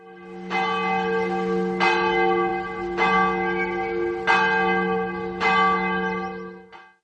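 A large bell tolling: about five strokes a little over a second apart, each renewing a long, rich ring. The ring dies away shortly before the end.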